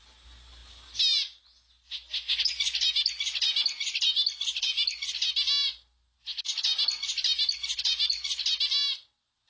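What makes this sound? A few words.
birds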